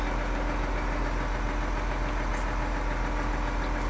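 Tractor engine running steadily, heard from inside the cab as a low, even drone.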